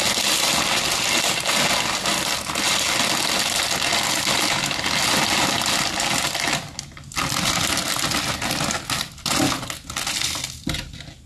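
Plastic bag crinkling and rustling as prepackaged frozen fruit and vegetables are shaken out into a blender jar, with a few sharp knocks. The rustling thins out about six and a half seconds in.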